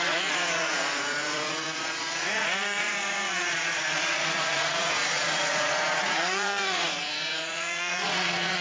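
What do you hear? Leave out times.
Several two-stroke Yamaha RX-King race motorcycles running at once, their buzzing engines revving up and falling back over and over, each at its own pitch.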